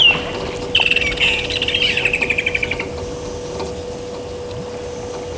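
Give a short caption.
Elephant splashing and wallowing in water in several washes.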